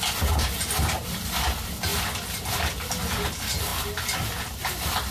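Cat chewing dried anchovies from a bowl: an irregular run of small crunches and clicks.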